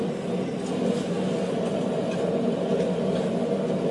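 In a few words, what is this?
hammer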